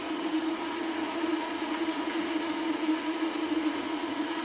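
Lab flume's circulating water pump running with a steady hum, over the noise of water rushing through the open channel.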